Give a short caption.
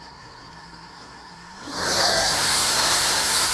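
FPV quadcopter's brushless motors: a low idle hum.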